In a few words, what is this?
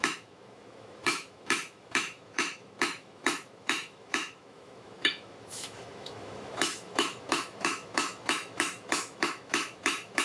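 hammer on anvil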